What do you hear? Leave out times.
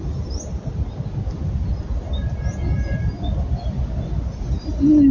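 Outdoor ambience with a low steady rumble and scattered faint bird chirps.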